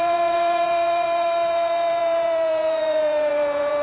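Football commentator's long, held shout of 'gol', one sustained high note that sags slightly in pitch near the end and climbs back, as the goal goes in.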